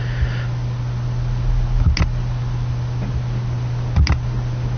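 Two sharp computer mouse clicks about two seconds apart, over a steady low hum.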